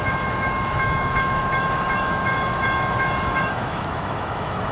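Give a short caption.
Multi-chime air horn of an approaching Norfolk Southern freight train's lead locomotive, an EMD SD70ACe, sounding one long steady chord.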